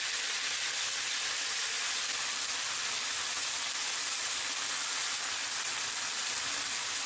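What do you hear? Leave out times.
Chicken breast fillets frying in a non-stick pan with a steady sizzle.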